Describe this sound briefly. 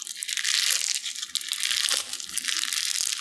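Crunchy bead-filled bingsu slime being squeezed and kneaded in the hands, the tiny beads crackling in repeated swells as it is worked.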